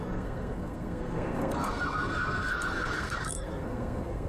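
Fishing reel's drag buzzing as a big blue catfish pulls line off. It starts about two seconds in and stops sharply after about a second and a half, over a steady rushing noise.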